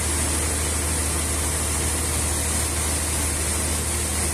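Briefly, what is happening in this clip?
A large band sawmill runs steadily as its blade saws through a massive trembesi (rain tree) log, giving an even low hum with a high hiss over it.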